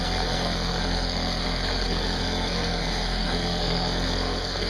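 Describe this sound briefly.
British Seagull 102 two-stroke outboard motor running steadily in a test barrel, its propeller churning the water.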